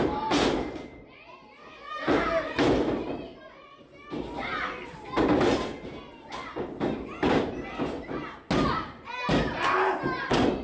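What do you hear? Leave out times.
Repeated heavy thuds of wrestlers' bodies and boots hitting the canvas of a wrestling ring, a dozen or so at irregular spacing, over shouting crowd voices, children's among them.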